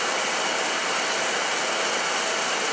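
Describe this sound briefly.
WSM-1300 film slitting machine running at speed: a steady, even whir of spinning rollers and moving plastic film web.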